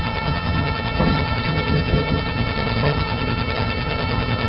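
Steady electrical mains hum with a buzz of many even overtones. A few soft low knocks come between about one and two seconds in.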